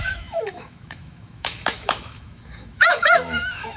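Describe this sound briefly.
American Bully dogs barking and yelping.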